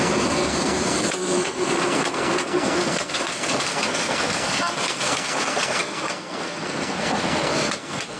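Train passing close by, a loud steady rumble with the wheels clacking over the rail joints. It cuts off suddenly near the end.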